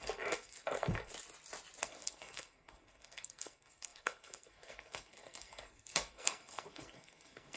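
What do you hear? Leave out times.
Plastic wrapping and cardboard of a box of baseball cards being torn and crinkled open by hand: irregular crackles and small clicks.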